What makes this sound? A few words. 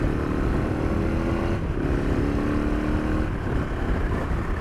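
motorcycle engine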